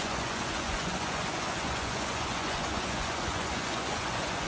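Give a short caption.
A steady, unchanging rushing hiss that spreads evenly from low to high pitch, with no gusts or breaks.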